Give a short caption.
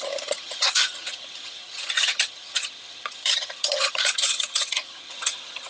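Scattered light clicks and metal clinks of a router bit being fitted into a palm router's collet with a wrench, along with small knocks of the router and plywood being handled.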